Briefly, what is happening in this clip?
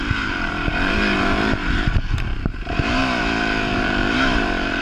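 Enduro dirt bike engine revving up and down as it is ridden over rough ground.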